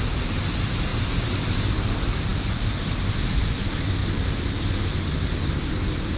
Sec., Fuxing S. Rd., Da'an Dist. - Small park
Traffic Sound, Small park